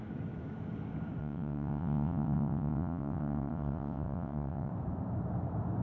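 Boeing 737-800's CFM56 jet engines during the landing rollout, heard from beside the runway: a steady low rumbling noise that grows louder about two seconds in.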